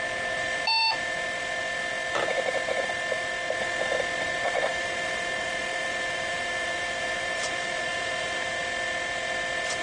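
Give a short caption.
Toshiba T1200 laptop booting.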